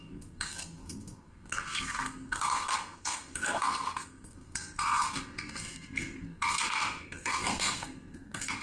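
Scraping and knocking on a steel mixer-grinder jar as thick ground chicken paste is emptied into a plastic bowl: irregular short scrapes, with a sharp click about seven and a half seconds in.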